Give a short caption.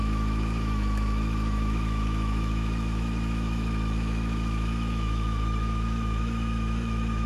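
Honda CBF600 inline-four motorcycle engine idling just after a cold start, run with the radiator cap off to circulate fresh coolant and bleed air from the cooling system.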